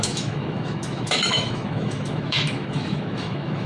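Metal tongs clinking against a glass salad bowl and against each other while tossing and picking up salad. There are a few sharp clinks: a pair right at the start, the loudest about one and a half seconds in, and another about two and a half seconds in. A low steady room hum runs underneath.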